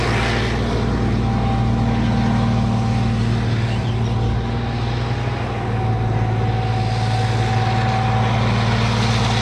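Main battle tank driving over dusty ground, its heavy engine running steadily with a thin steady whine above it.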